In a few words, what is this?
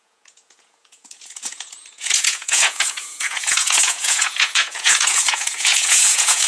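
plastic bag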